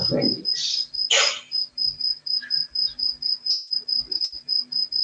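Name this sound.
chirping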